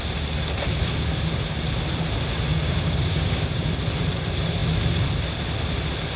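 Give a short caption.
Inside a car driving through heavy rain: steady low road and engine rumble under a constant hiss of rain and tyre spray.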